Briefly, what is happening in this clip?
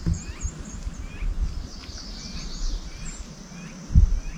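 Songbirds singing in a quiet woodland.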